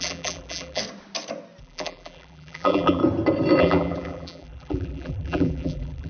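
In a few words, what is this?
ratchet wrench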